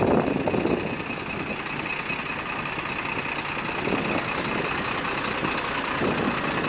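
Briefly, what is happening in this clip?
Heavy truck's diesel engine idling under wind noise on the microphone.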